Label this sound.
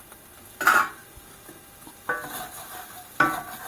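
pan and spatula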